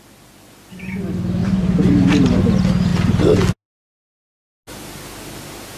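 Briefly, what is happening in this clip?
Steady background noise of a field recording: a low electrical hum with faint voices under it.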